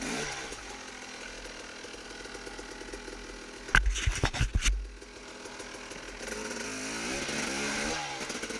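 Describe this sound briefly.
Dirt bike engine revving up and falling back in repeated bursts of throttle at low speed over rocks.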